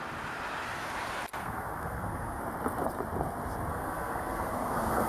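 Road traffic passing on the street, a steady rush of tyre and engine noise that grows louder toward the end.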